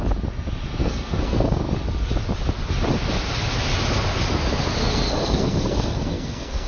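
Twin-engine jet airliner on final approach passing low overhead, its engine noise building to a loud peak with a high whine that falls in pitch as it goes by. Wind buffets the microphone throughout.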